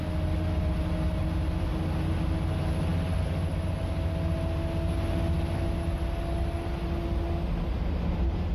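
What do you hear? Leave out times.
Scania L94UB bus's diesel engine and drivetrain heard from inside the passenger saloon while under way, driven hard. A loud, steady drone with a pitched whine on top.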